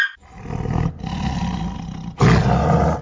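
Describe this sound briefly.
A string of different animal calls cut one after another.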